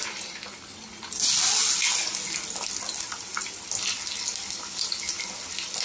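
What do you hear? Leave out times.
Chopped onions sizzling as they hit hot oil in a kadai.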